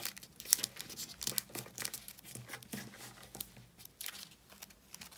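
Origami paper rustling and crinkling in short, irregular rustles as hands fold it and press the creases flat.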